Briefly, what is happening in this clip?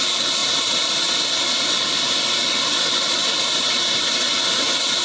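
Handheld hair dryer blowing steadily, a constant rush of air as it is played over short hair.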